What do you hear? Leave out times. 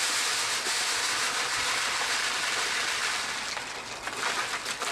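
Crushed malted grain pouring from a plastic bag into a cooler mash tun, a steady gritty hiss.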